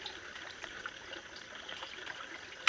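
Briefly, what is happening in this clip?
Shallow stream water running over rocks.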